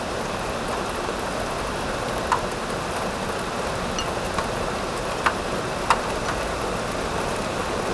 from/behind window, Mladinska, Maribor, Slovenia - from/behind window
rain, drops, tea plates